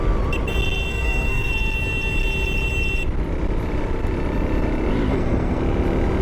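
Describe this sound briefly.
Motorcycle riding in traffic: the low rumble of engine and wind runs throughout.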